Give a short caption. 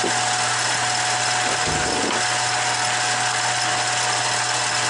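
Billiard cue lathe motor running steadily with a low hum and a steady whine as it spins a cue shaft.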